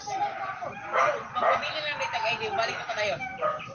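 People's voices talking, with a dog barking.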